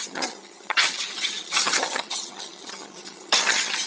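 Sheets of paper being handled and slid over one another: a few short rustles and swishes, the last one a little before the end.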